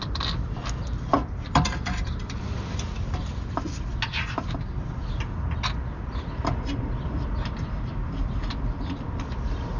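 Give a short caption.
Scattered metallic clicks, clinks and light scrapes of bolts and a steel engine mount being handled while mount bolts are started by hand, over a steady low rumble.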